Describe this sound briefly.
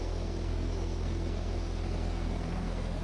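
Tractor-driven thresher running steadily at working speed while threshing mung bean plants, the Swaraj 744 XT's three-cylinder diesel engine pulling it through the PTO under load. Loud, unchanging mechanical drone with a deep hum beneath the rattle and rush of the threshing drum and blower.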